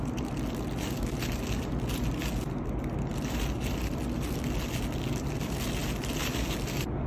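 Thin plastic crinkling and rustling in a quick run of small crackles, which stops abruptly about a second and a half before the end.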